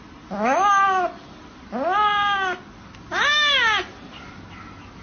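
Ginger cat meowing three times, each meow rising then falling in pitch, with short pauses between them.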